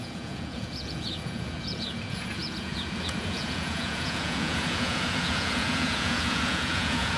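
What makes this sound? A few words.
electric locomotive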